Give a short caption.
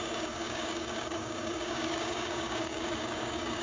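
Jeweler's gas torch burning with a steady hiss, its flame held on a silver bracelet to heat a soldered joint.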